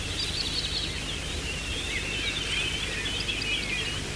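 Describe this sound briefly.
A flock of azure-winged magpies giving a continuous chorus of rapid chattering alarm calls, several birds at once, raised against a snake climbing toward their nests.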